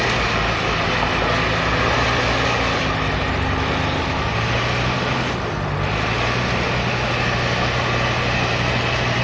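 Off-road 4x4 SUV's engine running under load at fairly steady revs as the vehicle crawls through deep forest mud.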